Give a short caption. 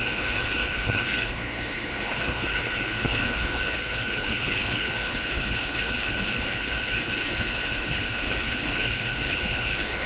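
Corded electric hair clipper buzzing steadily as it edges the hairline around the ear, its tone shifting slightly as the blade moves against the hair.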